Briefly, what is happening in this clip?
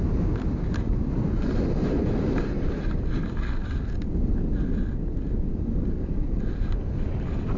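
Wind buffeting the microphone of a handheld camera in paraglider flight: a steady, low rumbling rush of air.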